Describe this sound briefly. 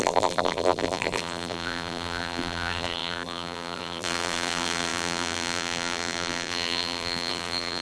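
Water being poured into a glass teapot over herbs and flowers, and later herbal tea poured from the teapot into a pear-shaped tea glass, with the splashing and trickling of the liquid.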